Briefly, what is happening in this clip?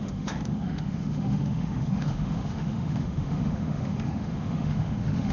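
Steady low wind rumble on the microphone of a camera moving along on a road bike.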